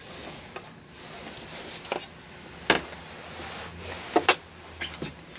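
Hands handling and setting down small objects on a reloading bench: a few light clicks and knocks, the sharpest two close together about four seconds in.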